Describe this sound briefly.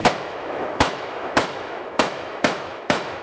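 Running footsteps on leaf litter.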